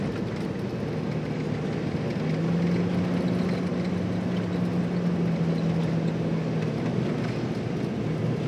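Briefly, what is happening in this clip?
Cabin noise inside a 2002 Jeep Wrangler TJ driving on a snow-covered road: a steady low engine drone that swells and fades in stretches over a constant haze of tyre and wind noise.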